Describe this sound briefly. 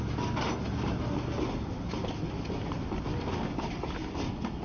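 Freight cars of a long freight train, log-loaded flatcars and covered hoppers, rolling past close by: a steady rumble of steel wheels on the rails with clickety-clack over the joints.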